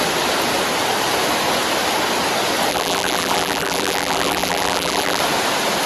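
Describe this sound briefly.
Fast-flowing forest creek rushing steadily over a stony bed.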